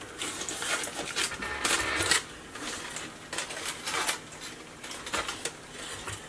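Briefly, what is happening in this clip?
Crinkling and rustling of fast-food wrappers and packaging as burgers and fries are handled at a table, in irregular short bursts with small clicks and taps.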